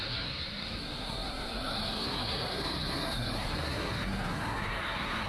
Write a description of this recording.
sound of the waves, The sound of thunder